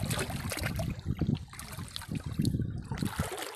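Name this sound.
water splashing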